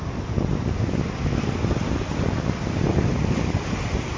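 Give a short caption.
Sea surf breaking and washing over a rocky reef shelf, the wash swelling louder now and then, with wind buffeting the microphone.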